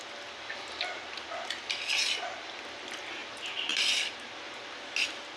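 Metal spoon and fork clinking and scraping against a plate while food is scooped up: a few scattered light clinks and short scrapes.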